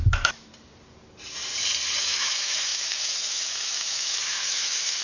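Sea robin fillets sizzling as they are laid into a hot frying pan. There is a brief knock first, and the steady sizzle starts about one and a half seconds in.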